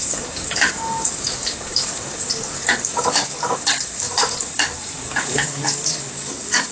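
Garlic frying in hot oil in a pan, a faint irregular crackling and popping over a soft hiss as it browns toward golden-red.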